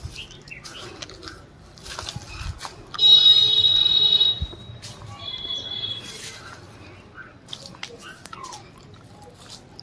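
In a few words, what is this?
footsteps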